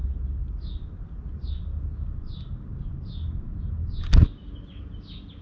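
House sparrow chirping, one short chirp about every second, over a low rumble. A single sharp knock about three and a half seconds in.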